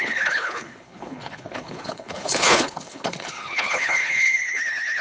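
A horse whinnying twice, each a long quavering call falling in pitch: one dying away about half a second in, the other in the second half. Hooves clop in between, with a short loud rush of noise about halfway.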